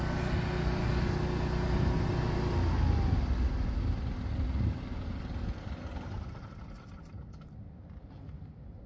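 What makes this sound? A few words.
lawn mower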